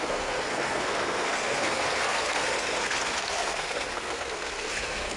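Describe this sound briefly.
Floodwater rushing across a road.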